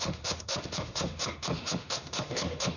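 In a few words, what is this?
knife chopping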